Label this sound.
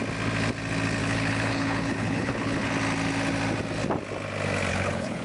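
backhoe engine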